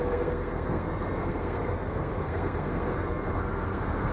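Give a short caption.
Inside a 2004 Gillig Low Floor transit bus under way: the engine's steady drone with road and tyre noise.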